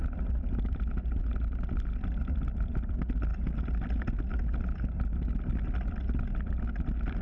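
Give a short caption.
Mountain bike riding fast over a leaf-covered dirt trail: a steady, loud rumble of wind on the camera's microphone mixed with tyre and frame rattle over the ground.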